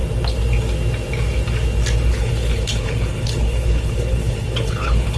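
A steady low hum with a few faint, sharp clicks: small hard candy pellets being chewed, which are hard to chew and don't crunch like Nerds.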